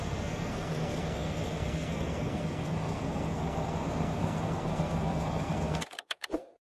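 An engine running steadily with a low drone, which cuts off abruptly about five and a half seconds in. A few short clicks and a brief swish follow, then silence.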